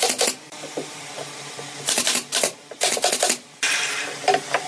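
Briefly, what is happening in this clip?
Pneumatic nail gun firing nails into pine pallet boards: sharp clacks in quick runs of a few shots, with short pauses between runs.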